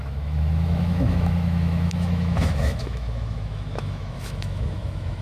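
Range Rover Sport's engine running at low revs as the SUV crawls over loose rock, louder for the first few seconds and then easing off. A few sharp knocks of stones under the tyres sound along the way.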